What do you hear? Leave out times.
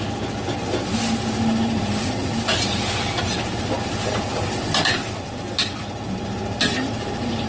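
Duck pieces being stirred in a large metal wok, the spatula scraping and clanking against the pan at irregular moments, about nine sharp knocks, over a steady background hum.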